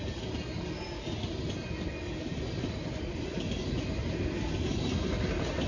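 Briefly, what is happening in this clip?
Freight train of tank cars rolling past close by: steel wheels running on the rails in a steady, continuous noise that swells and eases slightly.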